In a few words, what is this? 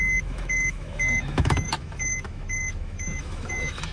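warning chime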